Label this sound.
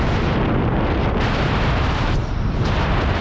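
wind noise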